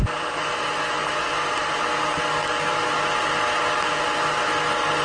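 Anycubic i3 Mega 3D printer running at the start of a print, a steady whir of its fans with a faint, even motor whine over it.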